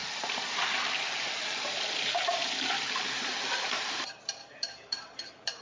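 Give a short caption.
A spoon stirs noodles in a saucepan.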